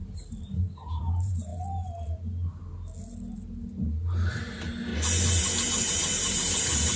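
Bathroom sink tap running: a steady rush of water that builds about four seconds in, runs for about two seconds and stops just before the end. Before it, only faint low handling sounds.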